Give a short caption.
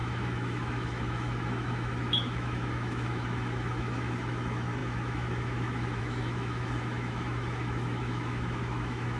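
Steady low mechanical hum of a running motor or appliance, even throughout.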